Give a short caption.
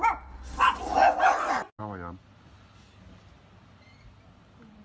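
Small dogs barking.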